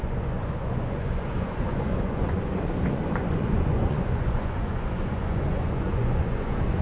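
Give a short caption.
Wind buffeting a small action-camera microphone: a steady, unevenly fluttering low rumble with a fainter hiss above it.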